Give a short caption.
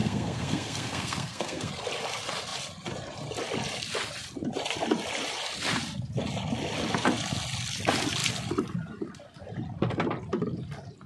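Wet gill net being hauled by hand into a small wooden fishing boat: water trickling and splashing off the net.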